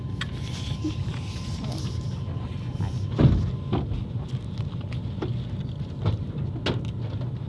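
Inside a vehicle with its engine running: a steady low rumble, a faint steady tone fading after the first couple of seconds, and a few short knocks and bumps, the loudest about three and a half seconds in.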